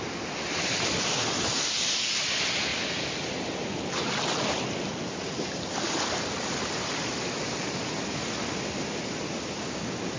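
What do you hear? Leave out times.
Atlantic surf: waves breaking offshore and washing up a flat beach in a steady rush.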